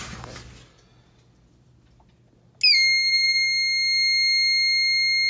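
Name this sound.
fire alarm panel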